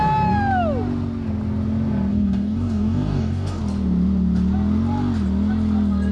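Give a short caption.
Polaris RZR side-by-side engines running hard and revving up and down on a steep dirt and rock climb, the throttle rising and falling with the machine's progress.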